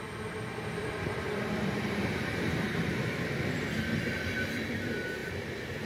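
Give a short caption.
Siemens Vectron electric locomotive hauling a train of ÖBB Nightjet coaches through a station.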